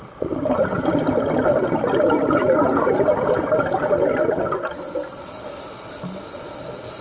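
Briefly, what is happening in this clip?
Scuba diver breathing through a regulator underwater: short hissing inhalations alternate with two long rushes of exhaled bubbles.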